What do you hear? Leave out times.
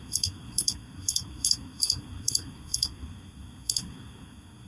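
About fourteen quick computer mouse-button clicks, each a short double tick.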